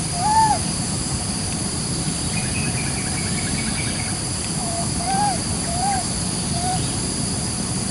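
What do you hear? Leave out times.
Steady chorus of insects trilling at several high pitches.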